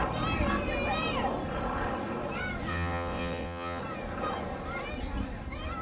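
High-pitched children's voices calling out and squealing, with a busy cluster in the first second and a half and more calls every second or so after, over a low steady noise.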